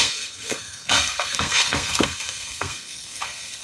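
Wood fire with green bamboo tubes in it, crackling and popping: two sharp loud pops about a second apart, each fading in a hiss, then smaller crackles.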